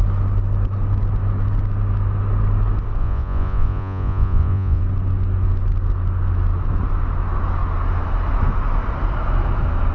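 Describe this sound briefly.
Cabin sound of a 2008 VW Polo Sedan being driven in traffic: a steady engine and road drone whose pitch steps a few times as the car changes speed.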